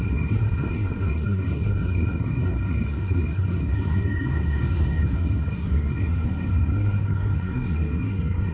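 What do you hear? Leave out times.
Freight train cars rolling past on a main line: a steady heavy rumble of steel wheels on rail, with a few clanks. Several steady high ringing tones sound over it throughout.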